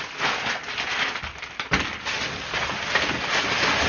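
Dense close-up rustling and crackling handling noise that starts abruptly, with a sharper crack about two seconds in.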